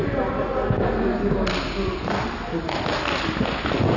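Inline speed skates rolling and striding on a hard rink floor, with a single knock about a second in and a rhythmic push of noise roughly every half second or so from about two seconds in.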